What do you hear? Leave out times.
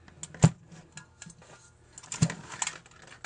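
Metal clinking and knocking as a Rochester 4GC carburetor's cast body is handled and turned over on a workbench, with small parts such as the main jets rattling. There are scattered knocks.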